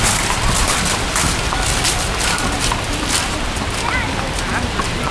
Sounds heard at the Horseman's Campground. Recorded using a Zoom H1n recorder. Part of an Indiana Arts in the Parks Soundscape workshop sponsored by the Indiana Arts Commission and the Indiana Department of Natural Resources.
Indiana, United States of America